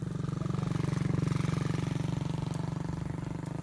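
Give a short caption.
A vehicle passing on the highway.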